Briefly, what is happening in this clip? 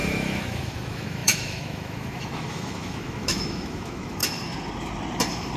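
Roadside traffic ambience: a steady low rumble of vehicle engines, with five sharp clicks or taps spread through it.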